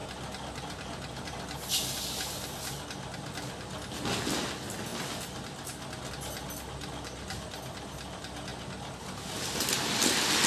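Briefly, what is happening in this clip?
Paddy rice seed grain rustling and pouring as it is scooped and handled by hand, in several short hissing bursts.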